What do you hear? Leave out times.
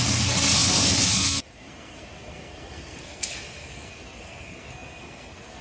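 A GE Dash 9-44CW diesel freight locomotive passing close by, its V16 engine rumbling loudly under the rush of the moving train.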